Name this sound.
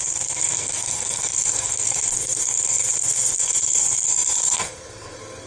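hiss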